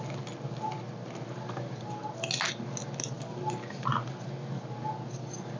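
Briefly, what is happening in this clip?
Dyed gym chalk blocks crushed and snapped in bare hands: irregular dry crunches and cracks as the blocks break and crumble into powder, over a steady low hum.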